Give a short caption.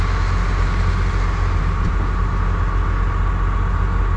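Diesel engine of a John Deere 544J wheel loader running close by with a steady low hum.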